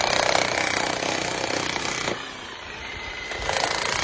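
Makita HM1214C SDS-MAX electric demolition hammer chiselling concrete with rapid blows. It stops a little over two seconds in and starts hammering again about a second and a half later.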